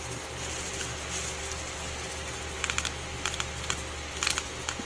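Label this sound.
dog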